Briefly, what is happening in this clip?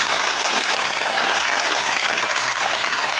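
Steady rain falling, an even hiss of countless drops.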